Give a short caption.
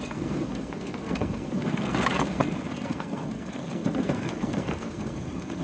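TGA Breeze S4 GT electric mobility scooter driving along a rough dirt track, its drive motor giving a steady hum. Frequent clicks and rattles come from the scooter going over the bumpy ground.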